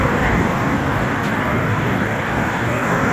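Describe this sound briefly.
Steady city road traffic.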